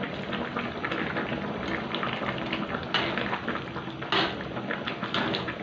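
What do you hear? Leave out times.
Coconut-milk curry bubbling at a simmer in a wok, stirred with a metal ladle that now and then knocks and scrapes against the pan.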